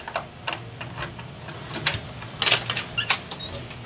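Key being worked in a deadbolt lock: a string of light, irregular metallic clicks and rattles.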